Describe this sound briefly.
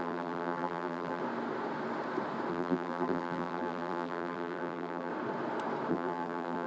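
Steady road and tyre noise of a car cruising at about 30 mph, heard from inside the cabin, with a few faint ticks.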